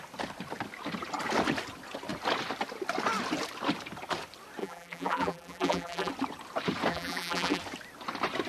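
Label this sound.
seabirds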